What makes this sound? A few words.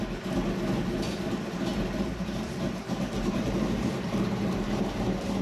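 engine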